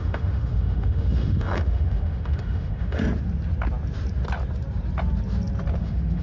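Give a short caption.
Background voices of people over a steady low rumble.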